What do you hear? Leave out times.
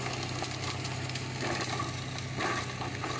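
Mahindra Oja 2130 tractor's diesel engine running under load with a Shaktiman mini mulcher shredding coconut waste, a steady hum under a noisy churn with scattered sharp cracks of debris. The sound fades steadily as the tractor moves away.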